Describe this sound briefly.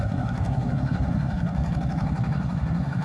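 Single-cylinder diesel engine of a two-wheel walking tractor running steadily under load as it pulls a plough through the soil.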